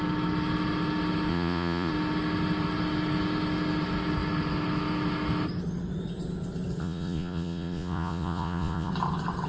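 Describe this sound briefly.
Keurig K-Compact single-serve coffee maker running a brew cycle.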